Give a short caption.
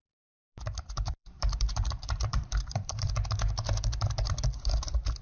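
Rapid, dense clicking over a low rumble.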